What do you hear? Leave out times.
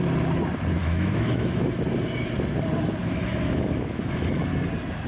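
Lifted Chevrolet pickup on mud tyres running as it pulls out of a mud pit and drives away, its sound easing off slightly as it moves off.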